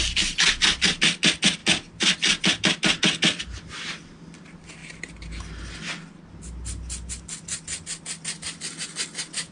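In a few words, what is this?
paintbrush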